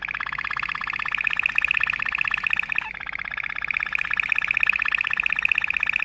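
Domestic canary singing continuous fast rolling trills of rapidly repeated notes, switching to a new trill about two and a half seconds in.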